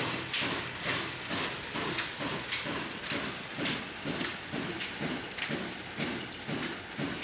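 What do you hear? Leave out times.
Old black stationary diesel engine running steadily with a fast rhythmic beat, driving a flat belt and line shaft that turn a chakki flour-mill grinder; a hissing, clattering noise from the belt and mill runs over the engine beat.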